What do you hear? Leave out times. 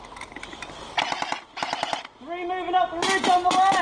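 Airsoft machine gun firing full-auto in about a dozen short, rapid bursts with brief pauses between them.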